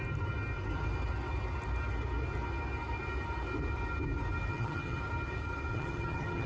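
Union Pacific sand train, a long freight, rolling past with a steady low rumble, and steady high ringing tones over it.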